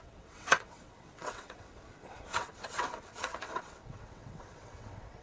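Telescopic levelling staff being pulled out section by section, sliding with several sharp clicks and knocks as its sections catch and lock; the loudest click comes about half a second in.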